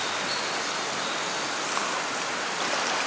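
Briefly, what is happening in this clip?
Steady water noise, from rain on the water or a nearby flowing stream.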